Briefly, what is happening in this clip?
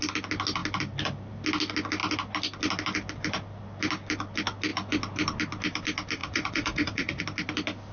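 Rapid typing on a CIY Tester 84 mechanical keyboard kit, fingers pressing its red-housed switches, most of them bare without keycaps: fast runs of clacks broken by short pauses.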